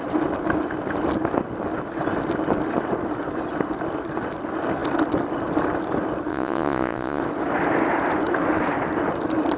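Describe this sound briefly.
Bicycle rolling along smooth asphalt, with a steady rush of wind on the bike camera's microphone, a steady hum and a few small clicks and rattles.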